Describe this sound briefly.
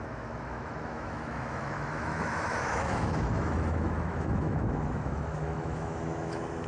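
Street traffic.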